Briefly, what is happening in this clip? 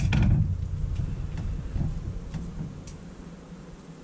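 Metal forks clicking and scraping against a plate while tender slow-cooked venison roast is shredded.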